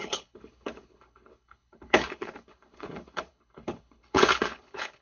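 Hard plastic parts clattering and knocking against a molded plastic tool case as accessories are handled and the plastic accessory box is lifted out: a string of separate sharp knocks, the loudest cluster about four seconds in.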